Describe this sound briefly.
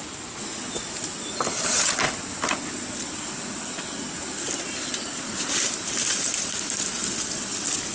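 Bark slabs and pieces of wood being handled and set down with sharp knocks.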